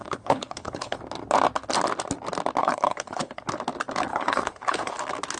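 Hard plastic being handled close to the microphone: rapid, irregular clicks and crinkling as an action figure is worked free of its plastic packaging.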